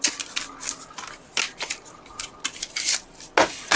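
Gloved hands handling trading cards and clear plastic card holders: a string of light, irregular clicks and rustles, then two sharp clicks near the end.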